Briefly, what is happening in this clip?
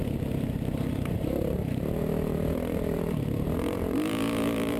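Four-stroke dirt bike engine running hard at race pace, its pitch rising and falling again and again as the rider works the throttle and shifts, with rough wind and chassis rattle on a helmet-mounted microphone.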